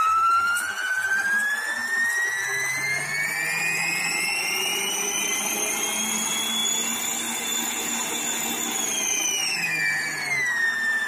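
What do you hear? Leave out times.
Dough-maker stand mixer's motor running with an empty stainless steel bowl.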